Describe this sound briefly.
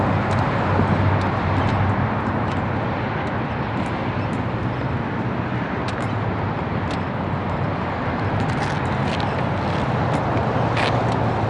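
Steady outdoor ambience: a constant rush of wind with distant city traffic underneath.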